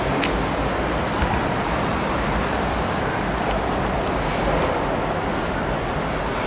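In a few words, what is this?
spray can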